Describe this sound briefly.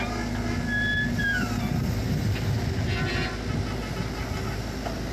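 A Cat 313 tracked excavator's diesel engine runs steadily as it loads a dump truck, with clatters of sand and stones dropping from the bucket into the truck's steel bed.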